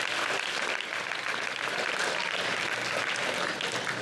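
Audience of students applauding, a dense patter of hand claps that thins out and dies down near the end.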